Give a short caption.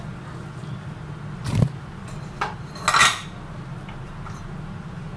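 A wooden spatula stirring noodles in a nonstick frying pan, with a few sharp knocks and clinks of kitchenware.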